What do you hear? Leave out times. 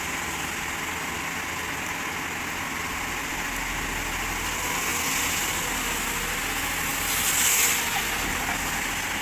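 Tata Hitachi 200 excavator's diesel engine running steadily as the machine levers itself onto a lowbed trailer.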